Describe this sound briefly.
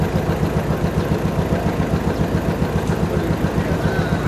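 A vehicle engine idling steadily with an even, low throb.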